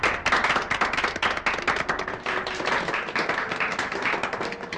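Audience applauding: many hands clapping at once in a dense, steady patter that eases slightly toward the end.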